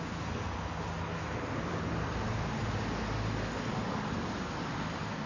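Outdoor propane burner running at full flame under a wok of boiling water, making a steady loud rushing noise with a faint low hum beneath it.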